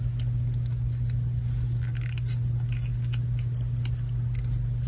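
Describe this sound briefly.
Narrow strip of origami paper being folded in half lengthwise and creased between fingertips: scattered faint paper crackles and ticks over a steady low hum.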